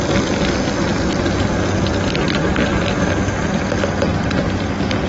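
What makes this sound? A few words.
model train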